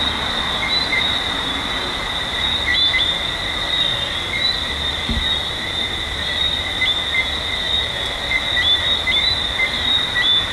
The sounds of Saturday night at Herdmanston Lodge on a quiet(ish) street in Georgetown, Guyana. You can hear an ensemble of crickets mixing with bassy sound systems, distant car horns, and the general buzz of distant activity.
Demerara-Mahaica Region, Guyana, 18 May 2013